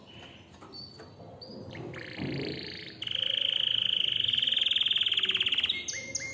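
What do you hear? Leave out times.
A domestic canary in breeding-condition excitement singing: phrases of clear whistled notes alternating with fast rattling trills, broken by short pauses.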